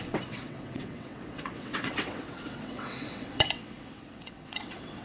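Light clicks and metallic clinks of a circuit board and a metal spring-clamp PCB holder being handled on a workbench, with one sharper click a little past halfway.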